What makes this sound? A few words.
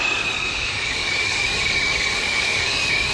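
torch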